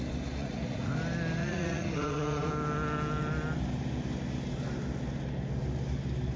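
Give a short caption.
Motor traffic.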